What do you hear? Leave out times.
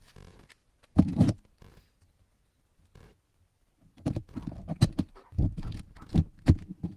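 Carbon-fibre vinyl wrap being handled and cut with a utility knife on a wooden workbench.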